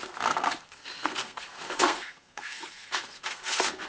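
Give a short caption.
Cardboard packaging of a Logitech diNovo Mini box being handled and unpacked: irregular rustling, crinkling and scraping as the box and its inner tray are worked open.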